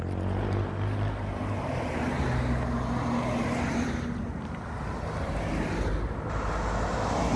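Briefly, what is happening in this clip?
Road traffic.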